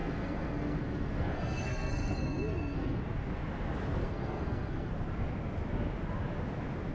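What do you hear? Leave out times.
Steady, loud rumble of wind buffeting the microphone on an open ship deck.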